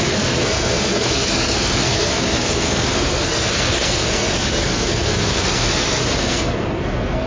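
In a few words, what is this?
spray gun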